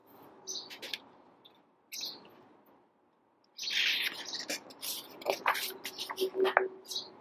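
Small birds chirping in short, high calls: a few near the start, then many in quick succession through the second half.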